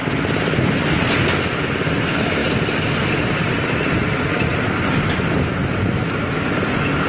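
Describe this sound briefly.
Steady engine drone and road noise heard from aboard a moving city bus.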